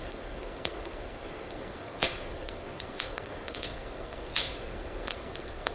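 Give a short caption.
Small wood campfire of split logs and feather-stick shavings crackling as it catches.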